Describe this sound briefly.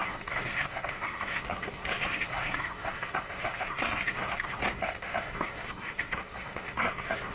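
Battery-powered Cat's Meow cat toy running, its mouse-tail wand scratching and rustling about under the round fabric cover in irregular crackly spurts.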